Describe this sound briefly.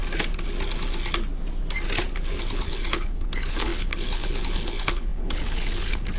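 Black rotary desk telephone being dialled.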